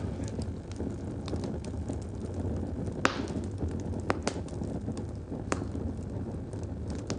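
A sheet of paper burning: a steady low rumble of flame with scattered sharp crackles, the loudest a little past two and a half seconds in.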